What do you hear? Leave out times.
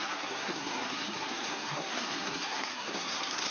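Miniature railway train running along the track: a steady mechanical running noise from the locomotive and its wheels on the rails.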